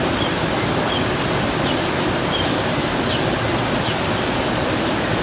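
Steady outdoor background hiss with scattered faint, short, high chirps.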